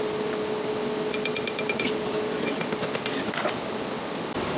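Light metallic clicking and clinking as a cast-iron belt pulley is worked loose and pulled off a donkey water pump's shaft by hand: a quick run of ringing clicks, then a short clink and scrape a little later.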